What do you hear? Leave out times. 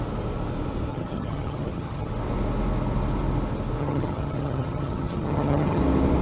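Mercedes-Benz Citaro G articulated bus under way, heard from inside the passenger cabin.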